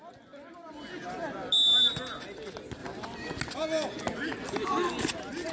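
A football being kicked on a hard outdoor court, with sharp knocks about two-thirds of the way in and near the end, over spectators' voices. A short high whistle sounds about one and a half seconds in.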